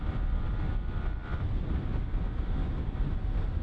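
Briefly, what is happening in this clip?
Yamaha sport motorcycle's engine pulling up through fourth, fifth and sixth gear on the road.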